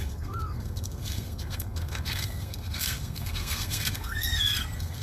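Tabby kitten mewing three times while its claws are clipped, the last mew the longest and loudest, with a few sharp clicks from the nail clipper.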